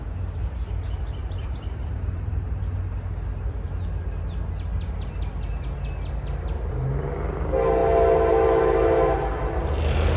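CSX freight train's diesel locomotives rumbling low and growing slowly louder as the train approaches, then the locomotive air horn sounds one long blast about seven and a half seconds in and a second blast starts near the end.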